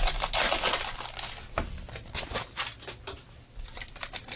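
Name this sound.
card pack wrapper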